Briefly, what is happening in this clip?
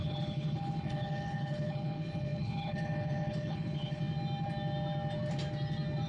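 Level crossing warning alarm sounding two steady tones with regular short breaks, over a low hum.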